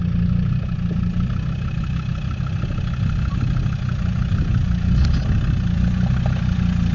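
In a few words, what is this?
vehicle engine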